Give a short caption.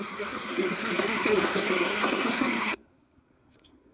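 A light-rail tram approaching close on a curved track.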